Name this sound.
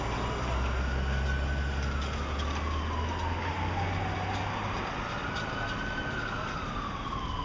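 siren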